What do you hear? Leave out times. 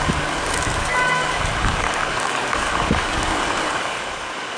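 Spring woodland ambience: a steady outdoor hiss.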